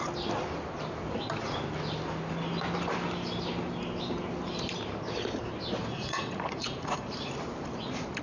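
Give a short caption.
A person eating spicy seafood papaya salad with shrimp, close to a clip-on microphone: chewing and crunching with many scattered small clicks and smacks.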